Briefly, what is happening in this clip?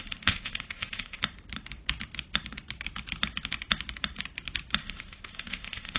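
Steady fast typing on a Royal Kludge M75 gasket-mounted mechanical keyboard with RK's own linear switches: a dense, unbroken run of keystroke clicks.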